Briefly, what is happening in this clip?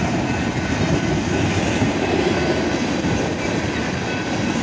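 Freight train of container cars and tank cars passing close by, its wheels rolling steadily over the rails.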